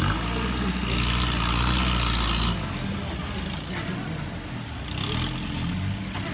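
Off-road trial buggy's engine revving hard for about two and a half seconds as it works up a steep dirt and rock slope, then dropping back to a lower, uneven run, with a shorter rise about two-thirds of the way in.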